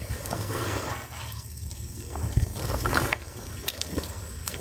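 Shallow water trickling and splashing over mud, with scattered small clicks.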